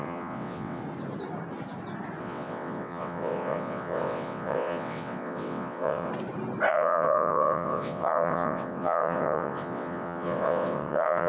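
A dog barking: a few short barks in the second half, after a quiet start.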